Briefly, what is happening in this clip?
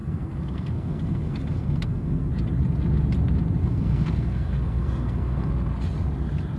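A car driving, heard from inside the cabin: a steady low rumble of engine and road noise.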